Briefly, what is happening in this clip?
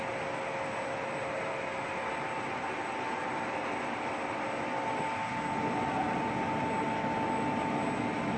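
Textile finishing machinery running with a steady mechanical noise and a couple of constant whining tones held throughout.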